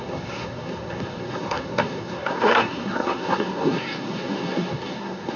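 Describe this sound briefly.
Paper rustling and scraping as a pet rat moves about inside a desk file holder stuffed with papers, carrying a dough ring in its mouth. There are irregular rustles and small knocks.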